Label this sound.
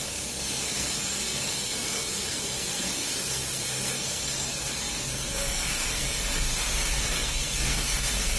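spray robot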